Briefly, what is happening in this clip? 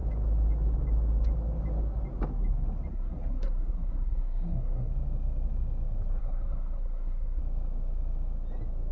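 Car engine and road rumble heard from inside the cabin.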